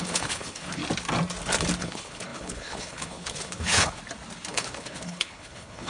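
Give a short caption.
Fishing handline being hauled in hand over hand in a wooden boat: irregular knocks, clicks and rustles of the line against hands, waterproof apron and gunwale.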